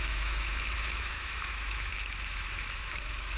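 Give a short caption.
Kart engine running at track speed.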